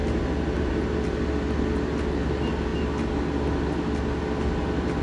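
Steady background hum and hiss of room noise, with one faint steady tone running through it.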